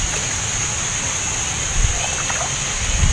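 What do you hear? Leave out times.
Shallow muddy ditch water sloshing and splashing as the two probes of an eel electroshocker are worked through it and a person wades.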